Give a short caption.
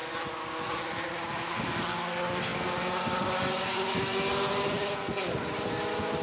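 Cabin sound of a 1988 Honda CRX Si race car's four-cylinder engine under hard acceleration, heard over wind and road noise.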